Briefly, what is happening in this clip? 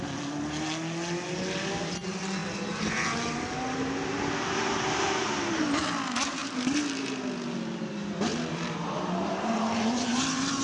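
GT race cars' exhaust at racing revs, the engine pitch climbing and dropping again and again as cars accelerate, shift and pass.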